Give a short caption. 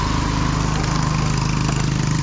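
A motor engine running steadily.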